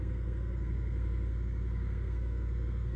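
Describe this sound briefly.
Hemi V8 in a Jeep starting up.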